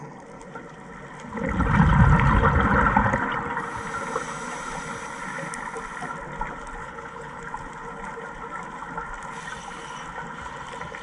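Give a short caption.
Scuba regulator breathing heard underwater.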